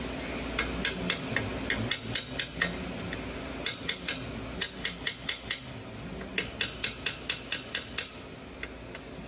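Small hammer tapping a metal punch at a motorcycle frame's steering head, in four quick runs of sharp metallic taps, about four or five a second, with short pauses between: a part being driven into place, a little at a time.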